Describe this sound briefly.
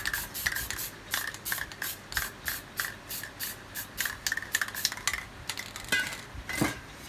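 Aerosol spray paint can spraying in runs of quick, short bursts, broken by a few brief pauses.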